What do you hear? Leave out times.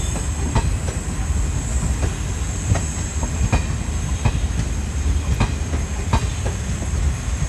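Garib Rath express passenger coaches rolling past at speed, their wheels clicking over rail joints in a continuous irregular clatter.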